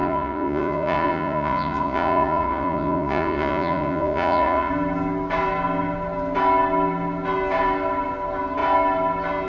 Bugården, Bergen, Norge - The Bells of Mariekirken
Went by the church and heard the bells loud and clear.
It was a beautiful sunny day, with almost no wind.
A lot of the locals and turist alike walking arround in the city.
Recorded with a Sony PCM D100 about 50 meters from the belltower.
sadly there is some traffic and other noice on the recording, but again, that is how it sounds in this spot.
Send me an email if you want it
Bergen, Norway